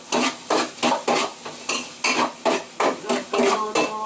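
Metal utensil stirring and striking against a wok in a run of about a dozen clanks and scrapes, roughly three a second, as onions and garlic are sautéed.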